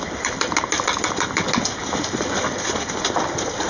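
A quick patter of about ten sharp taps over a second and a half, about a second in: Rhodesian Ridgeback puppies' claws and paws scrabbling on the taut fabric of a raised mesh dog cot as they play.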